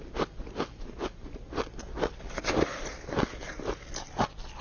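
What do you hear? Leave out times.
Close-up crunching and chewing of frozen shaved ice coated in matcha powder, a dense run of crisp crunches, with a spoon scraping and scooping the ice.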